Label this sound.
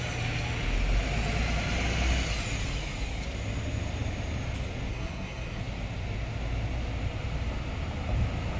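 bus engine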